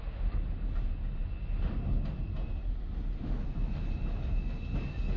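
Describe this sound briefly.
R142/R142A New York City subway train running through the station, a loud rumble with wheels clacking over the rail joints and a steady high whine over it.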